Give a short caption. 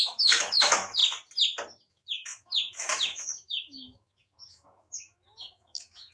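Young chicks peeping.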